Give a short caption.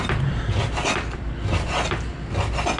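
Kitchen knife cutting on a wooden cutting board.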